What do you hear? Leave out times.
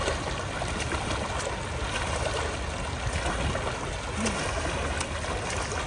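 A backstroke swimmer's arms splashing through pool water over a steady watery hiss.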